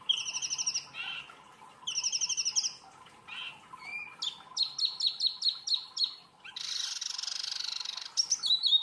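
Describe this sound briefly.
Caged wambi mini songbird singing vigorously. It gives a string of separate high phrases of rapid trills, quick repeated notes and falling slurred whistles.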